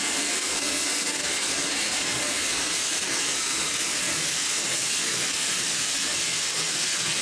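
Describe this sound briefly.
Steam hissing steadily and loudly from the DD17 steam locomotive.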